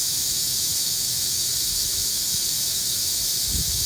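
Timber rattlesnake rattling its tail: a steady, high-pitched buzz with no break, the snake's defensive warning.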